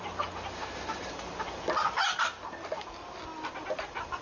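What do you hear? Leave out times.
Chickens clucking.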